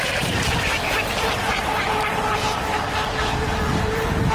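Radio-controlled model speedboat's motor running at speed on the water, a steady drone whose pitch slowly sinks as the boat runs and turns.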